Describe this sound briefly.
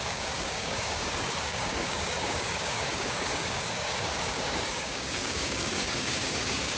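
Heavy monsoon rain falling steadily, a dense hiss of drops spattering on wet paving and puddles.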